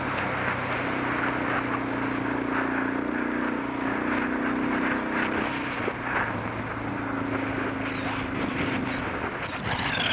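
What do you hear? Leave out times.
Suzuki DR650's single-cylinder four-stroke engine running under way on a gravel road, its note shifting with the throttle over steady wind and tyre noise.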